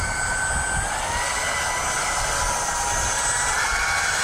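Motor and air propeller of a small 3D-printed model airboat whining as it runs across the water: a steady high tone that rises in pitch about a second in and again near the end, getting louder.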